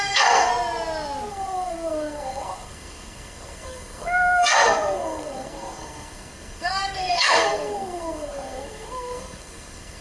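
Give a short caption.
Lhasa Apso howling ("singing").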